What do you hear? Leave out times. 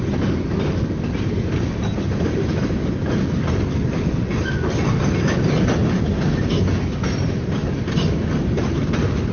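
Freight train of Kansas City Southern de México gondola cars rolling past: a steady low rumble with the clatter and clack of steel wheels over rail joints.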